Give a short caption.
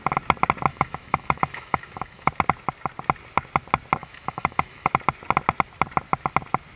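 Mountain bike, a Mongoose XC Salvo Comp full-suspension, rattling over a bumpy dirt-and-grass trail: a dense, irregular stream of sharp clicks and knocks from the bike and its mount.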